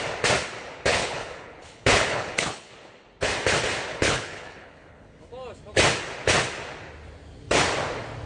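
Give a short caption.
9mm pistol shots fired one after another at an uneven pace, often in quick pairs or threes, each with a short echo; roughly two dozen shots in all.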